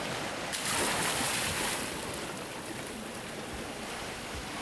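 A person jumping off a boat into the sea: a hissing splash about a second in, fading over about a second, then the steady wash of sea water.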